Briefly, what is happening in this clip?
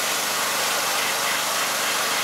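High-pressure washer running steadily, its motor humming under the loud hiss of the water jet spraying against a rice transplanter.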